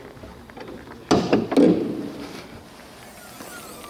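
Bonnet of a Mercedes-AMG E53 Coupe being unlatched and lifted open: two loud metallic clunks about half a second apart, the second ringing briefly.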